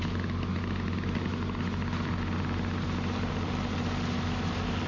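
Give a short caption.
Diesel engine of a John Deere tracked feller buncher running steadily under load while its saw head cuts and handles a tree.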